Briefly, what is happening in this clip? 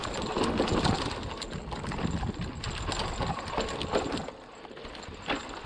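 Hardtail e-mountain bike riding a dry dirt trail: tyres rolling over the ground and the bike clattering and rattling over bumps, with low wind rumble on the microphone.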